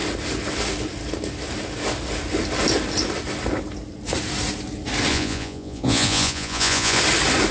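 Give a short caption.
Plastic stuffing crinkling and rustling as it is pushed into a faux-leather handbag, with the bag's handling noise.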